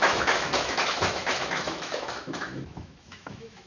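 A small audience clapping, the applause fading out about three seconds in.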